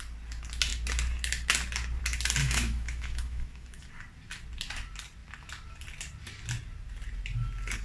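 Plastic packet of fishing tackle being torn open and handled: a quick run of crinkles and crackles, densest in the first few seconds and then sparser.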